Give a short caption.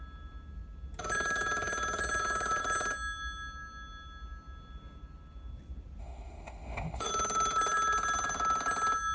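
Western Electric 2500DM Touch-Tone desk telephone's mechanical bell ringer ringing, rung from a line emulator. It rings in the standard US cadence.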